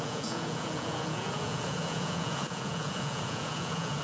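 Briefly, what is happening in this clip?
Commercial steam boiler burner firing up.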